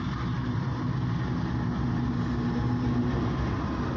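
Diesel-electric locomotive of an arriving passenger train passing close alongside the platform, its engine running as a steady, loud low drone.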